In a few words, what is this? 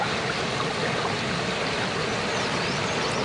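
stream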